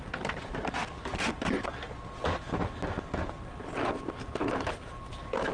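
Irregular hard plastic clicks and knocks, with the rustle of a ribbed hose, as the hose and power head of a Ryobi 18V 3-gallon wet/dry vacuum are handled and lifted off its container. The vacuum is not running.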